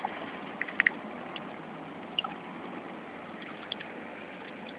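Dog eating fish: faint, scattered wet smacking and clicks of chewing and licking over a steady background hiss.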